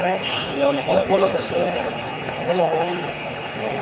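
Men talking in conversation: speech only, over a steady background hum.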